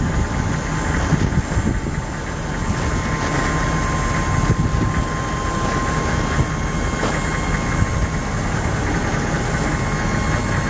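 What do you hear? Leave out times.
The 6.5-litre V8 diesel engine of a 1998 GMC Sierra 3500HD pickup idling steadily.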